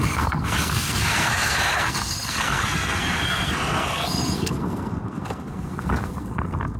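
Battery-powered Rapala Lite-Flite electric ice auger drilling through lake ice: a motor whine over the grinding crunch of the blades cutting ice, starting about half a second in. Its whine rises in pitch just before it stops, a little under four and a half seconds in.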